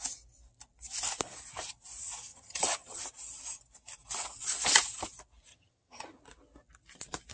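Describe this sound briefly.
Paper pages of a paperback book being turned and handled, rustling and flapping in short irregular bursts.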